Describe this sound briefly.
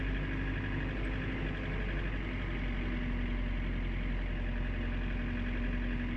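Tractor engine running steadily under load, close up, as the tractor moves the flatbed truck along.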